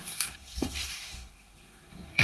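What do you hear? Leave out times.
Clinks, scrapes and knocks of metal moped engine parts being handled.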